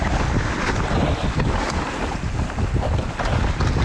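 Mountain bike riding a trail, heavy wind buffeting the microphone, with the tyres rolling over a thick layer of fallen leaves and the bike rattling over bumps in many small clicks.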